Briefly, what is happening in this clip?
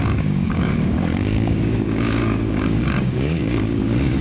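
Racing quad (ATV) engine at full race pace, heard close up from on board: its pitch climbs hard under throttle, drops off, and climbs again over and over, as it runs up through the gears and backs off for corners.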